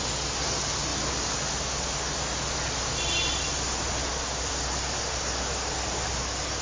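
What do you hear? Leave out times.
Borewell being air-lift flushed: a steady rushing hiss of compressed air and muddy water gushing up out of the casing pipe around the air hose, over a steady low drone from the air compressor.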